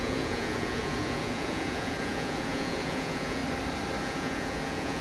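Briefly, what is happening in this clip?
Steady hum of running electric machinery, a few faint constant tones over an even noise, with no change or break.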